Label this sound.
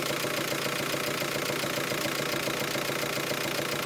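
car engine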